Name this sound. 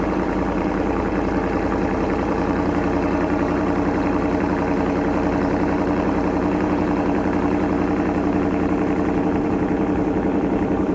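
truck exhaust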